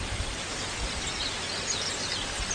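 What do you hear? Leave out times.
Rural outdoor ambience: a steady background hiss with a dense scatter of faint, high chirps from distant small birds.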